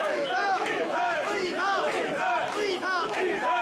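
A crowd of mikoshi bearers chanting a rhythmic shouted call in chorus as they heave the portable shrine along, many men's voices rising and falling together several times a second.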